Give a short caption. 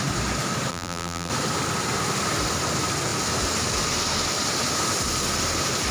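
Steady outdoor hiss with wind buffeting the microphone in uneven low rumbles, and a thin steady tone running under it throughout.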